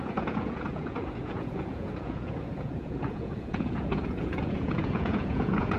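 Fireworks fired off the sides of a skyscraper, heard from the street below: a continuous rumble of distant bangs mixed with sharper crackling pops. The loudest crack comes about five and a half seconds in.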